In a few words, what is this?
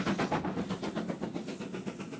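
steam train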